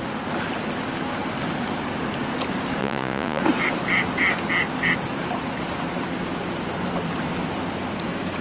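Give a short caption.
Steady low hum of distant motors across open water.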